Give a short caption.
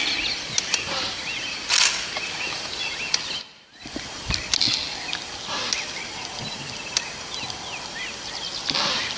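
Outdoor bush sound with wild animal calls.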